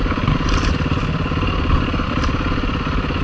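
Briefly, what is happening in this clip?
Yamaha WR four-stroke single-cylinder dirt bike engine running steadily while riding a rough, rutted trail, with scattered sharp clicks and knocks as the bike goes over the ground.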